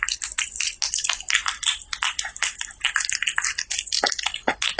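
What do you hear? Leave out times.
A cat eating diced tomato and cucumber out of a soft tortilla taco, close to the microphone.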